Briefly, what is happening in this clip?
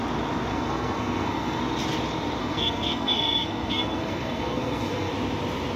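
Steady drone of heavy diesel engines from concrete mixer trucks and a truck-mounted concrete pump running on site.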